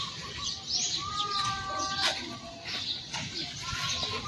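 Small birds chirping repeatedly, with one longer held call with a steady pitch lasting about a second, a second in.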